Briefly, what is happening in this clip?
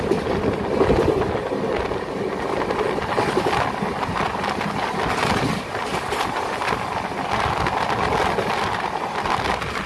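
Passenger train running, heard from an open coach doorway: a steady rumble of wheels on the rails with repeated clacks as they cross rail joints.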